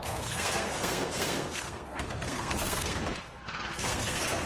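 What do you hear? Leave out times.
Film gunfire.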